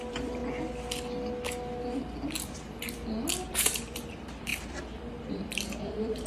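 Close-miked eating sounds: chewing and lip smacking, with a scattering of short, sharp wet clicks.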